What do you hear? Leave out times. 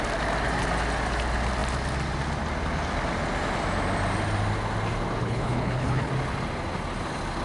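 Diesel truck engines maneuvering in a freight yard.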